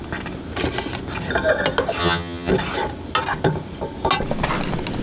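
A spoon stirring and scraping food inside a small metal cooking pot, with irregular light scrapes and two sharp clinks of metal on metal about a second apart in the second half.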